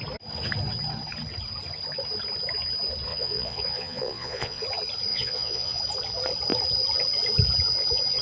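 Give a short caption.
Water trickling and splashing down the tiers of a stone garden fountain into its basins, a steady even flow. A steady high-pitched whine runs over it.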